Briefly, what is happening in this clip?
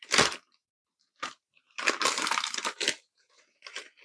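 A plastic poly mailer bag being crinkled and torn open by hand: a few short crinkling rustles.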